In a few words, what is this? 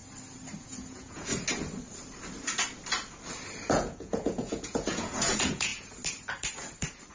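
finger snap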